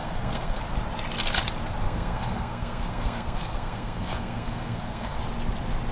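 Hands working potting soil around pansy and viola transplants in a planter: soft scattered rustles and scrapes, one louder rustle about a second in, over a steady low rumble.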